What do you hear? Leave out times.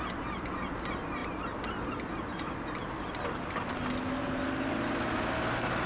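Renault Clio hatchback driving by on the road.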